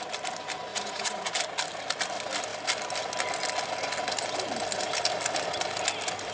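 Marching drums of a drill team playing a quick tapping cadence, several sharp strikes a second.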